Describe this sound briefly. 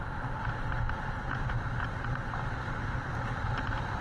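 Wind rushing over the camera and a bicycle rattling over a rough dirt track at speed, with scattered sharp clicks and knocks from the bumps.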